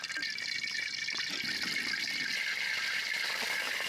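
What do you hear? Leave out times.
Hot oil sizzling in a wok as egg-dipped bread slices fry.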